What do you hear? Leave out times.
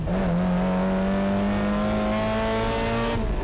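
Suzuki Jimny rally car's engine, heard loud from inside the cabin.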